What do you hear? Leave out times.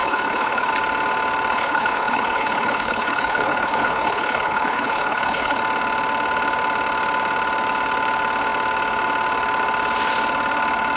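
8mm film projector running: a steady motor whine with an even mechanical clatter underneath, unchanging throughout.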